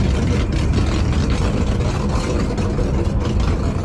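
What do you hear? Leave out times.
Rhaetian Railway electric multiple-unit train rolling slowly past, giving a steady whir and hum.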